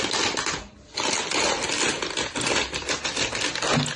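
Crinkling and rustling of a foil snack packet as it is snipped open with scissors and handled and tipped over a plastic bowl, with a brief lull about a second in.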